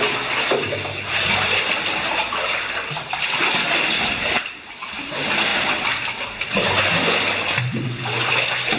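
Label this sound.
stream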